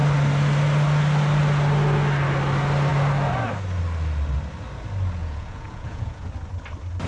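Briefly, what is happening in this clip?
Mitsubishi L200 pickup's engine revving hard under load as it climbs a steep mud slope.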